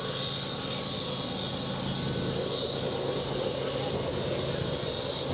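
Steady, even rumble of an approaching diesel-hauled freight train (BNSF locomotive at the head of a stack train) still some way down the line, with a low steady hum under it.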